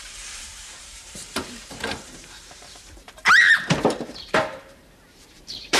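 Egg sizzling faintly in a frying pan, then a metal frying pan knocked several times against a stainless-steel sink as egg is tipped out into the sink strainer, with one short loud high squeal about halfway through.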